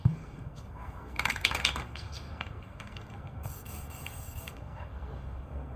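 Aerosol spray-paint can hissing in one short burst of about a second, a little past halfway through. Before it comes a brief clattering rattle, the loudest sound, and a couple of low knocks at the start.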